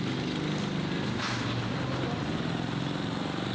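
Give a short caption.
Small motor-scooter engine running steadily close by, a low even drone with no clear revving.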